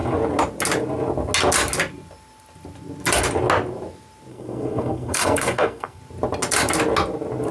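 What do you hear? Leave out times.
Steel pinball rolling with a steady rumble across a bare chipboard playfield, while home-wound solenoid flippers with 3D-printed arms fire several times with sharp clacks, often in quick pairs as they snap up and drop back.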